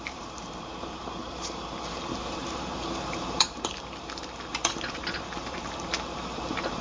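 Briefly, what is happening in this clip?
Doenjang jjigae (soybean-paste stew) bubbling in a glass pot.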